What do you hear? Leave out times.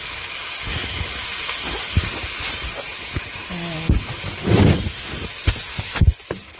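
Tofu frying in a pan, a steady sizzle.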